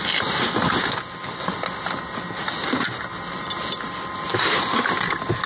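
Handling noises from an FVDI diagnostic interface and its OBD cable being handled: scattered small plastic clicks, knocks and rustling, with a cluster about half a second in and another near the end.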